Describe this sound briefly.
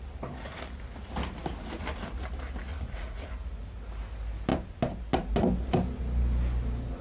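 A kitten pushing at a clear plastic cat flap from inside a cardboard box.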